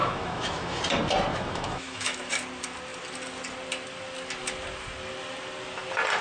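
Fire bricks being handled and set into place in a metal grill box: a string of short knocks and scrapes, brick on brick and brick on metal, with the loudest knock near the end.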